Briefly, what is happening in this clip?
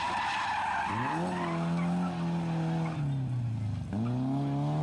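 Rally car engine under hard throttle.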